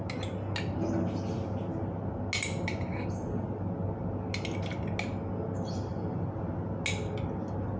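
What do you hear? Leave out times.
A spoon scooping mayonnaise out of a jar into a bowl: scattered sharp clicks and taps of the spoon against the jar and the bowl's rim, with soft scraping between them.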